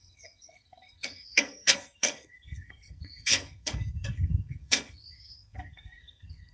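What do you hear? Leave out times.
Clicks, knocks and low rumbling handling noise as a spin-on oil filter is turned off by hand from a Generac standby generator engine.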